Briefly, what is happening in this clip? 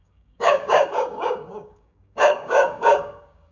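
Thai Bangkaew dog barking in four bursts of two to five quick barks each, with short pauses between the bursts.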